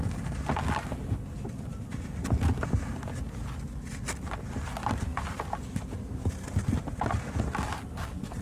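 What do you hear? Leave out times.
Dry sand-cement lumps crunched and crumbled by hand, with powdery grit pouring into a basin: uneven crisp crunches and crackles.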